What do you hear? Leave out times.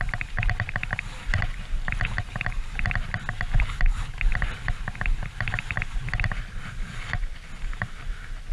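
Spinning reel cranked while playing a hooked fish, giving quick runs of rattling clicks over and over, with low rumbling handling and wind noise on the camera.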